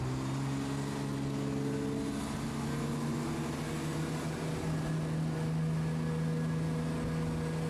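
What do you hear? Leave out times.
CrossCountry Class 170 Turbostar diesel multiple unit moving past under power, its underfloor diesel engines running loud and steady.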